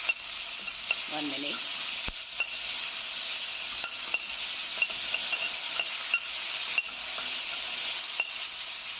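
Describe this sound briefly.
Chopped onion frying in hot oil in a stainless-steel kadai, a steady sizzle.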